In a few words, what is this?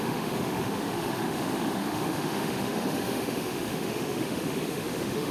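rushing water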